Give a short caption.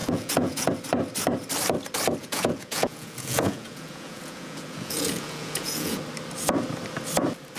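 Kitchen knife chopping onion on a wooden cutting board.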